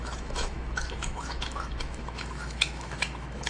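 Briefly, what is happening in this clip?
Close-up chewing of a mouthful of salad leaves: many small, irregular crunches and wet mouth clicks.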